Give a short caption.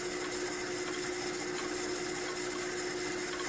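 Metal lathe running at steady speed while a boring bar takes a slow cut inside the steel body of a Jacobs 16N drill chuck: a steady hum with a constant tone and a scraping cutting noise over it.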